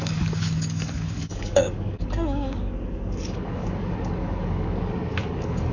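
A car door is opened and, between one and two seconds in, shut with a thud; after that the muffled, closed-in sound of the car cabin, with a dog panting beside the driver.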